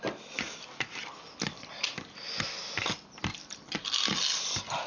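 Close-miked eating: chewing and lip-smacking as a rapid run of irregular wet clicks, with a couple of short hissing sounds, one near the middle and one near the end.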